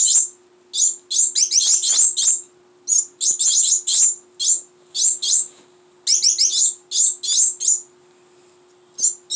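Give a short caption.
Juvenile Gouldian finches begging to be fed.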